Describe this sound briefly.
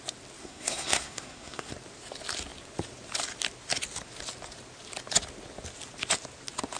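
Soft, clay-like slime (Sbabam Softy Melmito Slime) being kneaded and squeezed by hand, making faint, irregular sticky clicks and crackles.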